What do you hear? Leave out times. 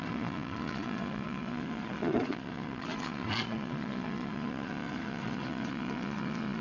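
A motor running steadily with a constant low hum.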